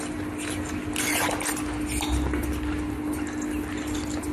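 Two baby monkeys sucking on milk bottles: faint suckling and a few small wet clicks about a second and two seconds in, over a steady low hum.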